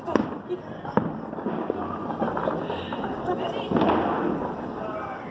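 New Year's fireworks and firecrackers going off around the neighbourhood: scattered sharp bangs and pops over a continuous background of distant explosions.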